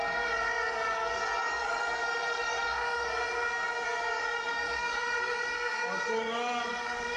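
A steady, unchanging pitched tone with many overtones, and a faint voice-like sound near the end.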